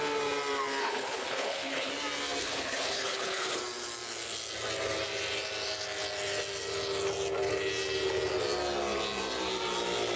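Racing motorcycle engines running at high revs on the circuit. Their pitch slides slowly downward, with quick shifts about two seconds in.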